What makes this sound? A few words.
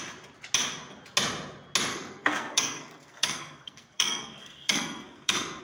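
hammer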